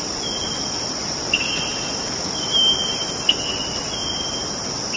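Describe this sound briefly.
A steady, high-pitched insect chorus.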